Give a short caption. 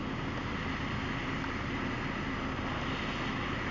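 Natural-gas drilling rig's machinery running, a steady drone with a low hum and a higher whine that hold without change.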